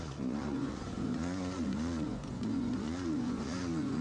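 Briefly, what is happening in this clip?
Dirt bike engine revving up and down over and over as the throttle is worked to keep momentum over rocky single track.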